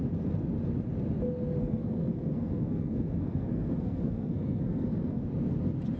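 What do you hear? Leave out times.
Cabin noise of an Airbus A320 climbing just after take-off: a steady, low rush of the engines at climb power and the airflow over the fuselage, heard from a seat over the wing.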